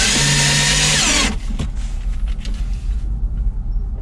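Power drill driving a one-inch self-tapping screw through a wooden mounting board; the motor runs steadily, then slows and stops about one and a half seconds in.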